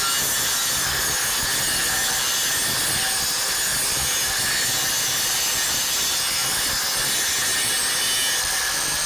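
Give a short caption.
Angle grinder with a grinding wheel running steadily against a steel plate weld, cleaning up the 6010 root pass before the next pass.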